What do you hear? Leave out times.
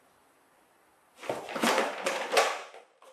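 Plastic toy dump truck clattering and knocking on a wooden floor as it is tipped over, set back on its wheels and climbed in and out of. The clatter comes in four short bursts with quiet in between.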